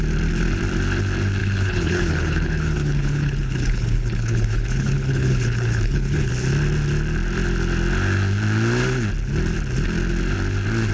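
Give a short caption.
Dirt bike engine running under way on a trail ride, its pitch rising and falling with the throttle.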